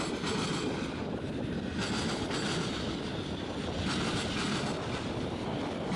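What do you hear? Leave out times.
Freight cars of a mixed manifest train rolling steadily past at trackside. Their steel wheels make a continuous loud rumble on the rails, with repeated clatter as the trucks cross the rail joints.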